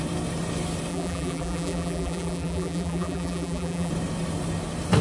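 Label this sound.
frying food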